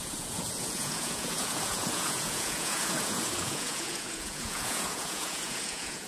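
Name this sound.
lake waves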